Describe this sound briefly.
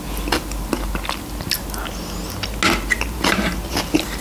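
Close-miked mouth sounds of eating a spoonful of yogurt: scattered soft, wet smacks and clicks of lips and tongue.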